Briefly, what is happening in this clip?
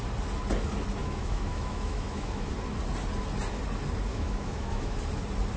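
Steady low rumble and hum of bakery machinery, the bread oven and dough machines.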